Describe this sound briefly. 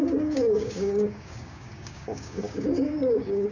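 Fantail pigeon cooing.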